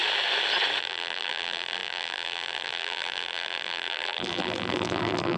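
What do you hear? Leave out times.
Steady hiss of rain, starting after a brief silence, with faint scattered ticks of drops.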